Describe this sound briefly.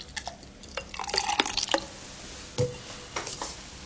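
Beer poured from a plastic pitcher into glasses, in two pours, with knocks of the pitcher and glasses set down on the table.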